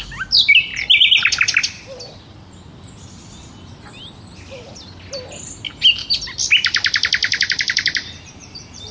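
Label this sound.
bird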